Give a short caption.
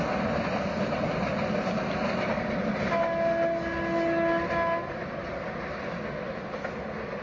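Trains running on the line, with a steady noise of wheels on rail.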